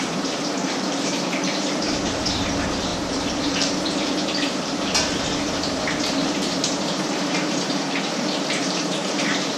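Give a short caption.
Food frying in a pan, a steady sizzle with scattered crackles and pops, and a few sharp clinks of a utensil against the pan. A steady low hum runs underneath.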